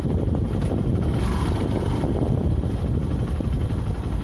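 Yamaha motorcycle engine running as the bike rides along a rough dirt track, a steady low rumble with a broad swell of hiss about one and a half seconds in.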